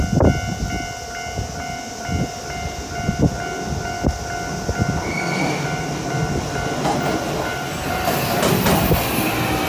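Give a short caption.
Level-crossing warning bell ringing its rapid, repeating clang while a train runs over the crossing.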